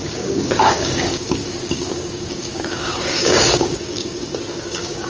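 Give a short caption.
Eating-show mouth sounds.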